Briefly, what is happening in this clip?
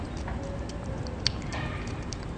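A cat eating soft wet food: small wet chewing and lapping clicks.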